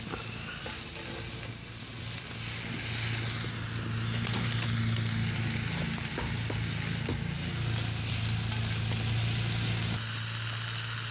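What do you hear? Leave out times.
Food sizzling and crackling as it fries in a pan, with a steady hiss full of small pops that swells and fades.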